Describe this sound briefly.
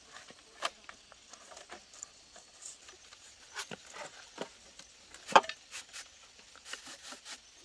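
Split bamboo strips clicking and knocking irregularly against each other and the frame as they are handled and woven into a bamboo wall panel, with a few sharper knocks among the light clicks.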